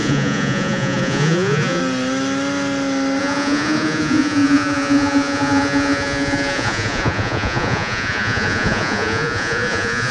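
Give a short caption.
Vintage 340 snowmobile's two-stroke engine idling steadily.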